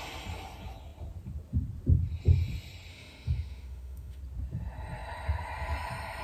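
A woman's slow, deep breathing: a long, soft breath about half a second in and another from about four and a half seconds in. A few faint low thumps fall between them.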